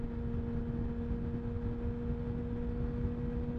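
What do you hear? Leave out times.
Kawasaki ZX-10R inline-four with a Graves titanium full race exhaust cruising at steady freeway speed.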